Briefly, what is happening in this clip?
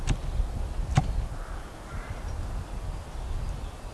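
A narrow-gauge train running slowly over station pointwork.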